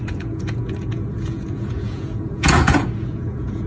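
Light clicks from a handheld lime squeezer, then a short, loud clatter about two-thirds of the way through as it is put down, with a small knock near the end.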